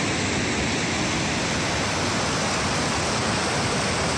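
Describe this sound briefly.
River rapids rushing over rocks in a loud, steady wash of whitewater.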